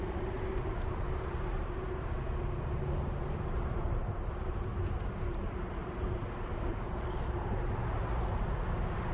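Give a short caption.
Steady rumble of riding a bicycle along a busy road, with wind on the handlebar-mounted action camera's microphone and a faint steady hum.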